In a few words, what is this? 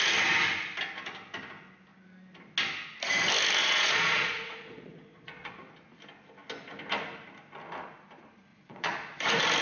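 impact wrench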